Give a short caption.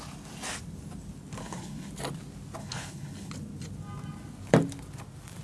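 PVC pipe laterals being handled and fitted into a PVC manifold: light plastic clicks and scrapes.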